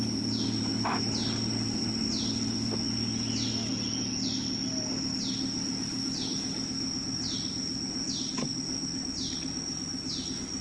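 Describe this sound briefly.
Outdoor insect ambience: a steady high insect drone.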